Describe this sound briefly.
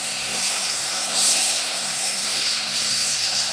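MD 902 Explorer helicopter's twin turboshaft engines running up during start-up, a steady rushing turbine hiss with faint whine tones that drift slowly upward in pitch, under the swish of the turning main rotor.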